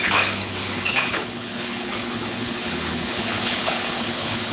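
Snack-bar kitchen din: a steady sizzling hiss of deep-fat fryers over a steady low hum, with a couple of short clicks in the first second or so as a beer bottle is opened with a bottle opener.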